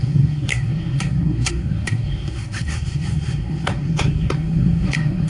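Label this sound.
hands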